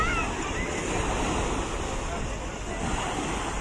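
Small sea waves washing in shallow water at the shore, a steady surf noise with wind on the microphone. A brief high-pitched voice calls out just after the start.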